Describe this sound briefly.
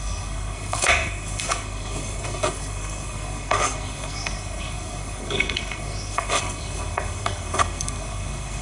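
Kitchen knife slicing green chillies on a wooden cutting board.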